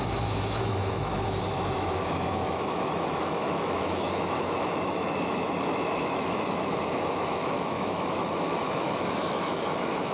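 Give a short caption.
WDP4D diesel locomotive sounding its multi-tone horn.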